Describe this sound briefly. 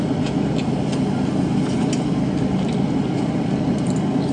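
Steady low hum inside a parked car's cabin, with faint chewing and mouth clicks as a sandwich is eaten.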